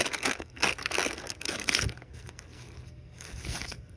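Plastic packaging and shopping bags crinkling as they are handled, dense for about two seconds, then dropping to faint rustles.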